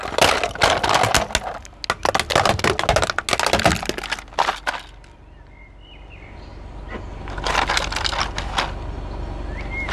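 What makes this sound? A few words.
plastic toy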